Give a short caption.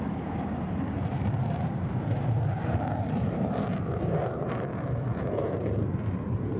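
Lockheed Martin F-35A Lightning II's Pratt & Whitney F135 jet engine in afterburner, a loud roar as the fighter climbs away.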